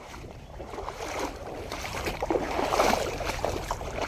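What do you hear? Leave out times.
Shallow creek water running over a riffle.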